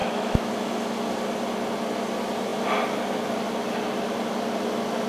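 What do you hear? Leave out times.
Steady hum of an aquarium's running water pump and aerators.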